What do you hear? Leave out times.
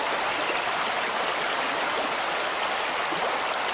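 Fast river current, a steady rushing of water.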